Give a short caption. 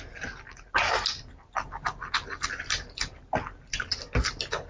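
Two people eating fish curry and rice by hand: close, wet chewing and lip-smacking in irregular clicks, with the squish of fingers mixing curry into rice.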